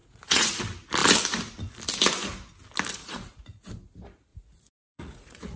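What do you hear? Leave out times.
Hands squeezing, stretching and pressing slime.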